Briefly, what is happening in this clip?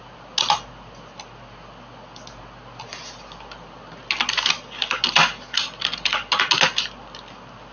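Computer keyboard keys tapped in short bursts of typing.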